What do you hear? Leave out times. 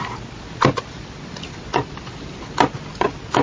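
Clear glue slime being squeezed and folded by hand in a plastic tub, giving sharp sticky clicks and pops.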